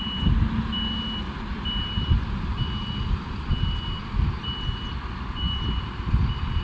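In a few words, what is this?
reversing alarm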